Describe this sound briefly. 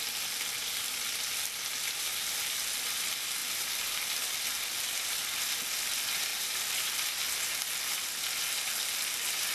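Pork belly, onion and okra sizzling steadily in a frying pan.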